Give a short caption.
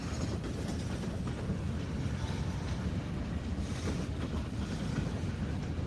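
Freight train of covered hopper cars rolling steadily past, a continuous low rumble with wheels clacking over the rail joints.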